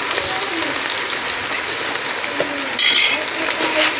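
Mutton kharda sizzling in a steel pot over a wood fire as it is stirred with a steel spatula, a steady hiss. About three seconds in, one short, sharp, loud knock with a ringing edge.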